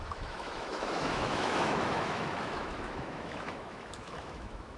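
A sea wave surging in, swelling to a peak about a second in and then washing away, with wind buffeting the microphone.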